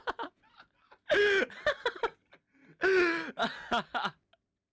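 Young men laughing: a quick run of short breathy bursts at the start, then two longer bursts of laughter about a second and three seconds in.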